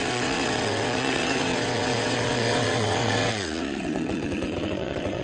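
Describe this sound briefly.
Husqvarna two-stroke chainsaw cutting into a log under load, its engine pitch wavering as the chain bites.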